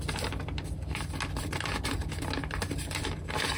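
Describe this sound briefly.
Origami paper being folded and creased by hand.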